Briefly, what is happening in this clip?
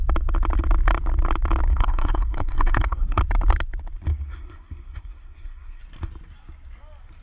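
Wind buffeting the microphone of an action camera on a moving road bike.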